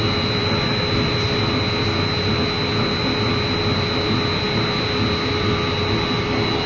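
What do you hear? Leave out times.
Corn puff snack extrusion line running: a loud, steady machinery drone from the extruder and its motors, with a constant high-pitched whine over it.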